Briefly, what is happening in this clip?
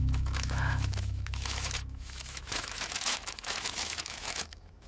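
A sheet of paper rustling and crinkling in several bursts as a folded letter is opened out and handled.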